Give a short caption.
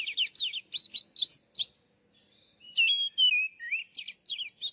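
Oriental magpie-robin (kacer) singing.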